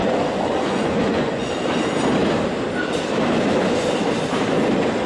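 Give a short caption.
Double-stack intermodal freight train rolling across a steel girder bridge: a steady, loud rumble of cars and wheels with repeated sharp clicks, the loudness swelling and dipping as the cars pass.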